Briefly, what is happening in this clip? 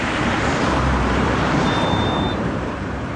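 Road traffic noise, cars passing one after another in swells, with a tram at the stop.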